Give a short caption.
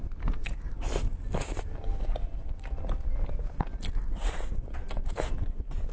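Close-miked mouth sounds of chewing a soft, cream-layered dessert: many short, irregular clicks of the mouth.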